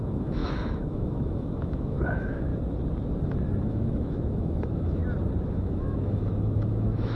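Steady low rumble of wind and surf on a beach, with a few short high calls scattered through it and a low steady hum in the second half.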